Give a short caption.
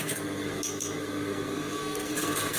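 Industrial sewing machine running steadily, stitching across a fabric strip to tack the elastic inside it so it cannot slip out.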